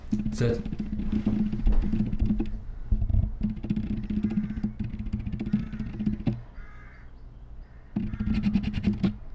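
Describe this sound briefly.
Autofocus motor of a Yongnuo 50mm f/1.8 lens buzzing in bursts as it hunts for focus, picked up by the camera's built-in microphone; the focusing noise is very loud.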